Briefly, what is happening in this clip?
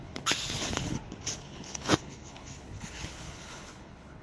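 Hand trowel scraping and spreading wet mortar over a floor in repeated strokes.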